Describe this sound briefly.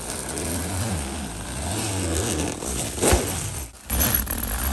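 Door zipper of a Hilleberg Nammatj tent being pulled, with the tent's nylon fabric rustling and scraping as the door is opened.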